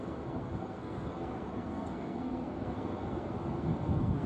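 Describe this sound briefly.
Singapore Airlines Boeing 787-10 airliner's jet engines running steadily as it rolls along the runway, a continuous rumble and rush of engine noise.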